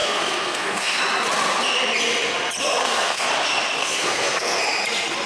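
Badminton rally: rackets striking the shuttlecock with sharp cracks, and shoes squeaking in short high chirps on the court floor.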